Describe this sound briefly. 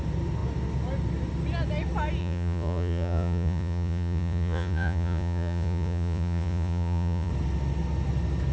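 Boat engine running steadily: a loud, unchanging low drone with a faint steady whine above it.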